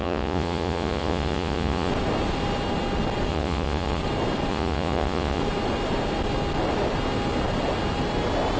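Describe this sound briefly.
Brushless electric motor and pusher propeller of an S800 foam flying wing in flight.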